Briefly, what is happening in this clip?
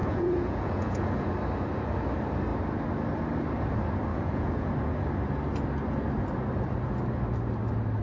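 Porsche 991.2 911 GT3 RS's naturally aspirated 4.0-litre flat-six cruising at highway speed, heard from inside the cabin over steady road and tyre noise.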